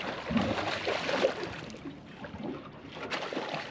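Water splashing and churning as a hooked sockeye salmon thrashes at the surface beside the boat during netting, with wind on the microphone.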